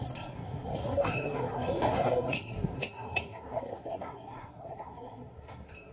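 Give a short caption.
Hammer striking a cast-iron pump housing.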